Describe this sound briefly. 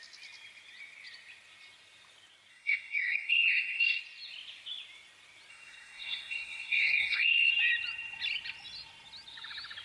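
Small birds chirping and singing in bursts of quick rising and falling notes, with short quieter gaps between the bursts.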